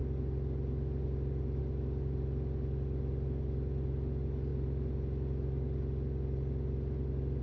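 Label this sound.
drone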